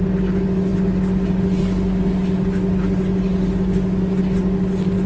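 A steady low electric hum, with faint soft rustles as thin steamed flour wrappers are peeled apart by hand.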